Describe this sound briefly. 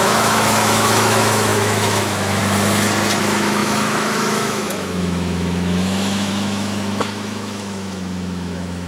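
Toyota Land Cruiser's engine revving hard under load as it climbs a muddy, rutted track.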